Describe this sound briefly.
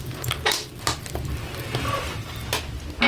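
Objects being handled and set down: irregular clinks and knocks.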